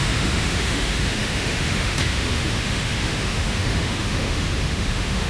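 Steady outdoor background hiss with a fluttering low rumble, with faint far-off voices and a single brief tick a little before halfway.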